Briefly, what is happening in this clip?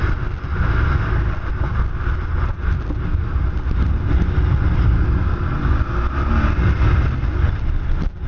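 BMW R1200GS Adventure's boxer-twin engine running under way on a gravel track, with wind noise on the helmet-camera microphone.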